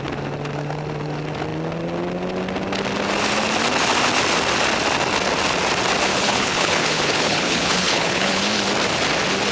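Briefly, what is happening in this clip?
Mitsubishi Lancer Evolution VII's turbocharged four-cylinder engine driven hard at racing pace, its revs climbing in steps through the gears, under heavy wind rush on the outside-mounted microphone.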